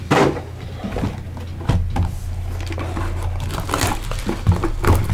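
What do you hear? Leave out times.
Cardboard trading-card boxes being handled and opened.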